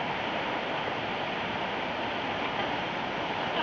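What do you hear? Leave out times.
River rapids rushing steadily in a loud, even wash of water.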